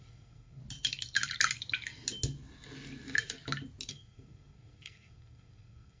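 Paintbrush rinsed in a ceramic mug of water, clinking against the side in a quick run of taps for about three seconds, starting about half a second in.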